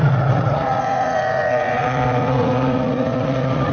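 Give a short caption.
GT race cars, among them a Ferrari 488, running at speed on the circuit: a continuous engine note whose pitch climbs, drops and climbs again several times as cars come past one after another.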